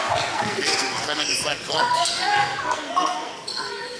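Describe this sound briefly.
Basketball bouncing repeatedly on a hardwood gym floor as players dribble, with voices in the echoing gym.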